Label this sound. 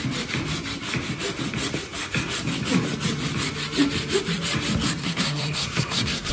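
hand saw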